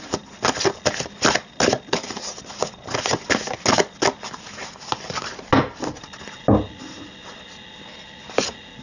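A deck of oracle cards being shuffled by hand: a dense run of quick, soft, irregular card clicks and slaps for about six seconds, then two louder knocks about a second apart, then quieter with a single click.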